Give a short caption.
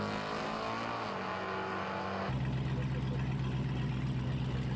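Drag racing cars' engines at the starting line, loud and running hard, revving with rising pitch. Several short clips are cut together.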